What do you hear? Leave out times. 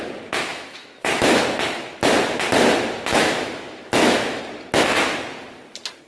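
Aerial fireworks bursting overhead in quick succession: about a dozen sharp bangs, each trailing off in a rumble.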